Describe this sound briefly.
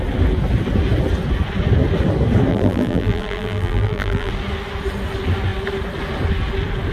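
Wind buffeting a helmet-mounted phone's microphone: a low, uneven rushing that swells and dips in gusts.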